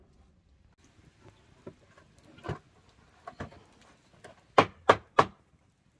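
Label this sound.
striking blows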